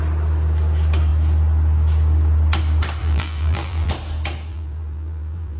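Hammer blows on metal, driving a part out of the strut assembly: a few lighter taps, then about six hard strikes in quick succession about halfway through, over a steady low hum.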